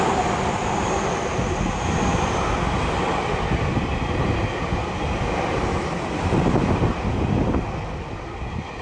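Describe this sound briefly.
Orange-striped Tobu electric commuter train passing close at speed without stopping.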